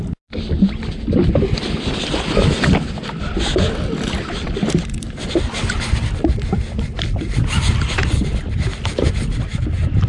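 Low rumbling wind and water noise around a jet ski drifting on the open sea, with scattered small clicks and knocks from the fishing reel and hull.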